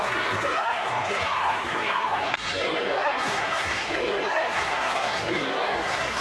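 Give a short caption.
Crowd in a school gymnasium during a basketball game: steady shouting and cheering from the stands, with a basketball bouncing and sneakers squeaking on the hardwood court.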